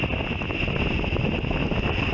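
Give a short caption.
Wind buffeting the microphone outdoors, a steady noisy rush, with a thin steady high-pitched whine running under it.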